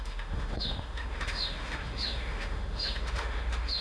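A bird calling over and over in short, high notes that slide downward, six or seven of them, with a single sharp click just under a second in.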